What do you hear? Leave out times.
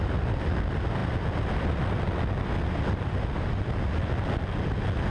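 Motorcycle cruising at highway speed: steady wind rush over the microphone with the engine's even drone beneath it.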